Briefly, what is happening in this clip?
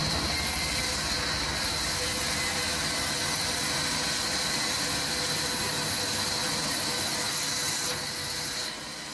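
Sawmill's vertical band saw running and ripping a log lengthwise: a steady loud whine and hiss of the blade cutting wood over the machine's hum.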